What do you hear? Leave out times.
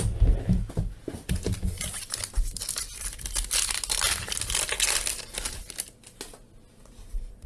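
Foil trading-card pack being torn open.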